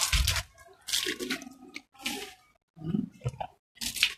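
Hand rubbing along a bamboo pole in about five short scrubbing strokes.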